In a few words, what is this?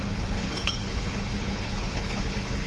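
sieve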